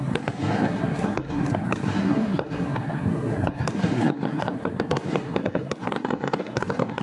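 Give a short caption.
Fireworks display.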